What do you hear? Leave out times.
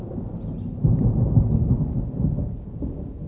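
A roll of thunder.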